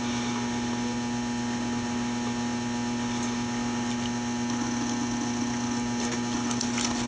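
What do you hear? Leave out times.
Steady electrical mains hum, unchanging throughout.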